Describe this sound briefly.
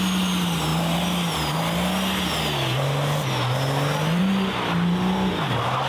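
First-generation Dodge Ram Cummins diesel pickup held at high revs during a burnout, its engine note steady with repeated dips and wobbles as the spinning rear tires grab and slip. A thin, high wavering squeal runs above the engine.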